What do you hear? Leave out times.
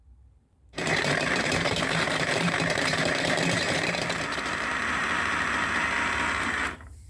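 Toy fruit pieces knocking and clattering as they are dropped into a toy blender's plastic jar.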